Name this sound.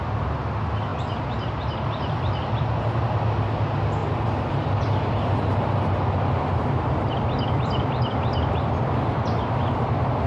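bird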